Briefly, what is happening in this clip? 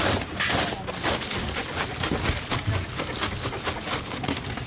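Styrofoam fish boxes being lifted, shifted and set down on a seafood stall, giving a run of knocks and scrapes.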